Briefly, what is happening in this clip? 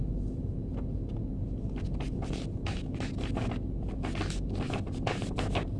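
A sheet of A4 paper being folded and handled, giving short, irregular crinkles and rustles over a low steady hum.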